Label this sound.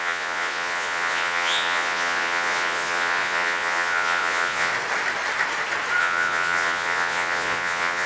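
applause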